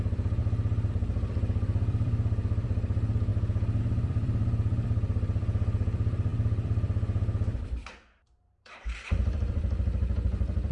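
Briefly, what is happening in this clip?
A freshly rebuilt Kawasaki Bayou ATV's single-cylinder four-stroke engine idles steadily on its first run after the rebuild.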